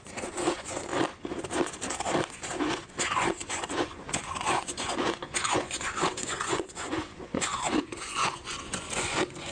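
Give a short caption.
Soft, powdery shaved ice being bitten and chewed in mouthfuls: a dense, continuous run of small crunches, close up.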